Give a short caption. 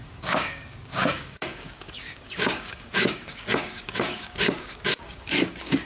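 Steel cleaver chopping through lemongrass stalks onto a thick round wooden chopping board.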